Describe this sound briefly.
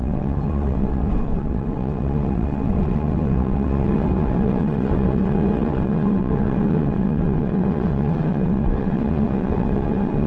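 Gornergrat Railway's electric rack (cogwheel) train running downhill.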